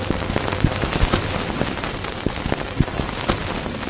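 Old-film crackle under an intro logo: a steady hiss with scattered, irregular pops and clicks.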